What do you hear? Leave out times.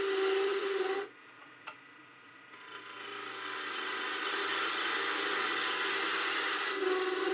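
A parting tool cutting a tenon on a wood blank spinning on a Laguna 1216 midi lathe.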